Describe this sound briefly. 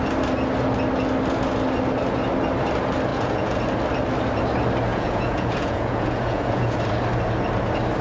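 Diesel locomotive running steadily as the train rolls along the track, heard from the cab, with the wheels clicking over rail joints.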